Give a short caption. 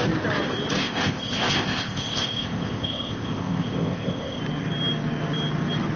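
Diesel engines of road-works machinery running.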